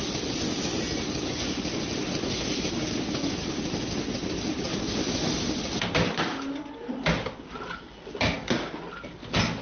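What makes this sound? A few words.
water spray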